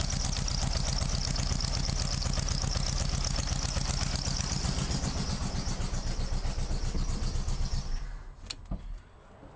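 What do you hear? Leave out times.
Old Volkswagen's air-cooled flat-four engine running steadily after its flooded side was dried out. One cylinder is not firing: the owner suspects something wrong inside that cylinder.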